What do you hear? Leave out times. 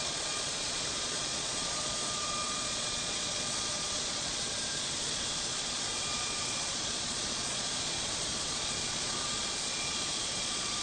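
Donaris Lynx EA bandsaw mill running steadily as its blade cuts through a log: a constant loud hiss of sawing with a faint steady whine underneath.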